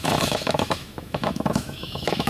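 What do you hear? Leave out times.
Irregular light clicks and clatter of hands working with small metal hardware and tools, coming in clusters with short pauses between.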